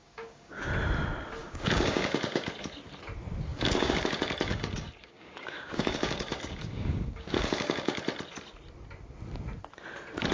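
Small split-cycle two-stroke model engine firing in short bursts of rapid ticking, each about a second long, about six times, dying away between bursts. It catches briefly but won't stay running.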